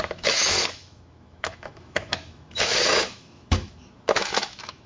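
Cordless drill-driver fitted with a T27 Torx bit backing out the top-cover screws of a Stihl MS251C chainsaw, running in short bursts about half a second long with a faint rising whine. Sharp clicks of the bit and screws come in between.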